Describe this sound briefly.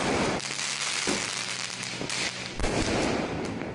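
AONE Super 60 Shots multi-shot aerial firework cake firing.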